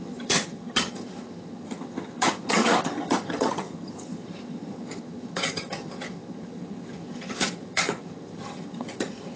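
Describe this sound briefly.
Plastic toy car-track pieces being handled and pushed together: irregular clicks and clacks.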